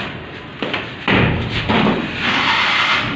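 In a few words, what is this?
cement mortar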